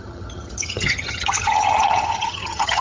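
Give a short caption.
A person eating cup instant noodles close to the microphone: wet slurping, chewing and mouth clicks.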